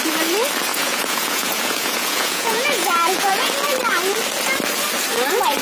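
Steady rain falling on the flooded pond's water, an even hiss, with a few sharper drop taps.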